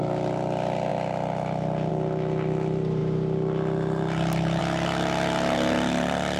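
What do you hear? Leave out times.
2017 Harley-Davidson Road Glide Special's Milwaukee-Eight V-twin running at highway speed, mixed with wind rush.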